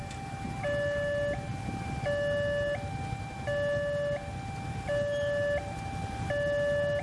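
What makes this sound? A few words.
crossing alarm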